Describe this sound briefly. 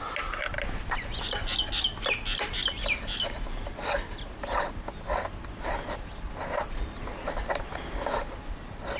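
A hex key undoing motorcycle headlight bracket bolts: scattered small metallic clicks and taps. A bird chirps in two short runs in the background.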